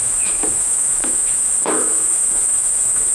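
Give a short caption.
Rainforest insects droning in one continuous high-pitched note.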